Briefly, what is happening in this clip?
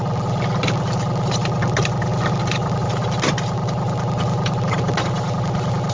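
Scattered light clicks and taps of plastic trim panels and their push-in clips being pried up and handled.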